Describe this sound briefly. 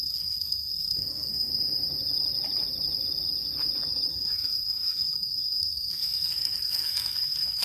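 Night insects trilling in one continuous, steady high-pitched note, with a few faint clicks and knocks from cookware being handled.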